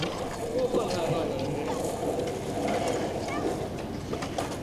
Hollihaka skatepark, Oulu, Finland - Kids skateboarding at the Hollihaka skatepark
Large amount of kids skating at a skatepark in Oulu on the first proper, warm summer weekend of 2020. Zoom H5 with default X/Y module.
Manner-Suomi, Suomi, 24 May 2020